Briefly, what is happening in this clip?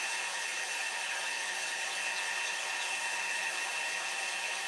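12-volt electric oil extractor pump switched on, starting abruptly and running with a steady, high-pitched motor whine while it primes, drawing oil up its suction tube.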